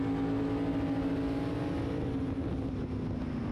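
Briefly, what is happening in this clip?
Drag car's engine running loud and close from inside the cockpit.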